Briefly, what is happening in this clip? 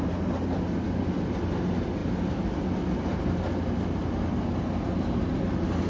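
Tracked rice combine harvester running steadily at close range as it moves through the rice: a low, even engine drone under the noise of its machinery.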